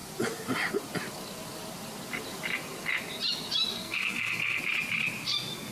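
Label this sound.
bird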